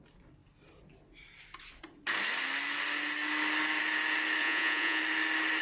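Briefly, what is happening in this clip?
Countertop blender crushing tennis biscuits into crumbs. After a few brief knocks.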